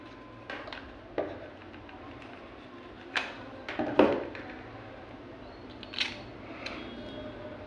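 Hands handling a small DC motor and a cardboard boat hull on a tabletop: a handful of separate light knocks, taps and scrapes, the clearest ones a little past three seconds, around four seconds and around six seconds in.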